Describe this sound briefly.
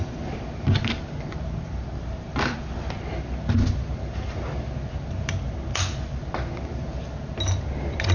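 Hand saddle-stitching a leather strap with two needles: irregular light clicks and metallic clinks as the needles are pushed through the leather and knock against the brass buckle, and the thread is pulled tight.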